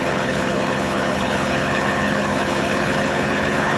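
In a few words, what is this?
paramotor engine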